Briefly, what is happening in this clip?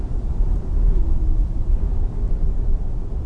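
Wind buffeting the microphone: a loud, uneven low rumble.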